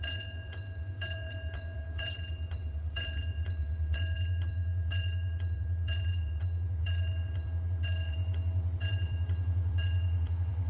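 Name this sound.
diesel locomotive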